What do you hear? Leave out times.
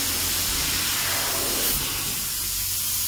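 Spray foam insulation gun hissing steadily as it sprays polyurethane foam onto a wall.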